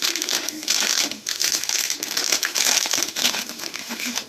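Crinkly plastic-and-foil wrappers of Tonik chocolate wafer biscuit bars being torn open and peeled off by hand, a dense run of quick crackles and rustles.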